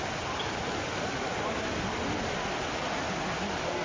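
Trevi Fountain's cascades rushing steadily over the rocks into the basin, with the babble of a large crowd talking beneath it.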